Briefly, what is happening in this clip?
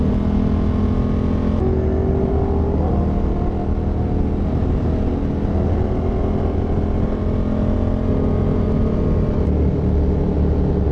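Yamaha R1M's crossplane inline-four engine running under way.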